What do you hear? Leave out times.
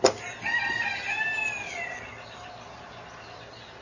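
Light rustles and small clicks of potting mix being tipped and handled.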